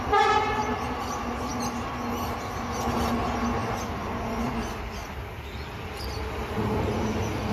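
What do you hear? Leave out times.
Adelaide Metro 4000 class electric multiple unit train running across a railway bridge, a steady rumble of wheels on rail.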